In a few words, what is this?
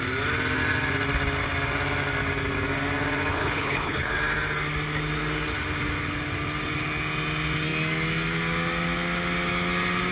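snowmobile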